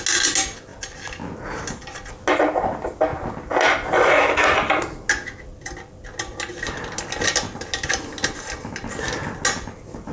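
Small metal parts and a hand tool clinking, clicking and scraping against the rear of an aluminium free-float rifle handguard as it is fitted and fastened over the barrel nut. Irregular handling noises, busiest about half a second in and around three and a half to four and a half seconds in, with one sharp click near the end.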